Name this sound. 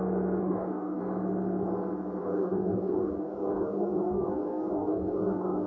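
gong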